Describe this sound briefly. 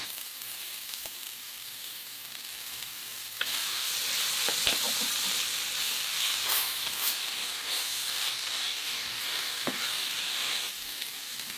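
Yakisoba noodles sizzling and being stir-fried in an iron frying pan, a steady frying hiss that jumps in level abruptly several times.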